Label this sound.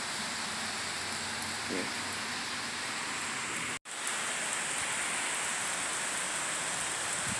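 rain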